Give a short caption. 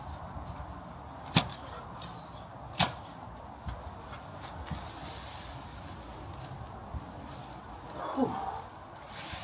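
Garden fork working into soil and roots: scattered short, faint knocks and scrapes at irregular intervals, a dozen or so spread over the stretch.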